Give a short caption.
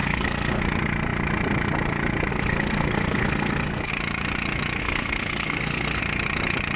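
Small motor boat's engine running steadily under way, with a continuous drone.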